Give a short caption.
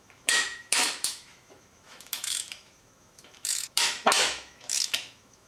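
Hand ratchet wrench clicking as it is swung back and forth to loosen the cylinder head bolts on a Subaru EJ25 SOHC engine.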